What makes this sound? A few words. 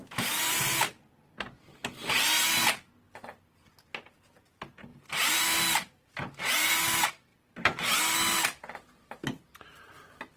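drill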